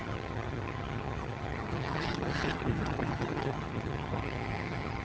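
Steady low hum and hiss of a home-recording microphone's background noise. A louder, noisy stretch lasts a second or two, about two seconds in.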